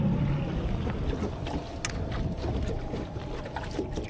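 A small aluminum jon boat moving slowly on open water: water sloshing against the hull and scattered light knocks, with a faint steady whine through most of it, as the boat comes up to a jug float and a hand reaches over the gunwale to grab it.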